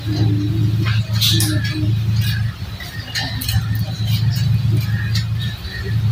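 Low-level room sound: a steady low hum with faint scattered clicks and small handling noises.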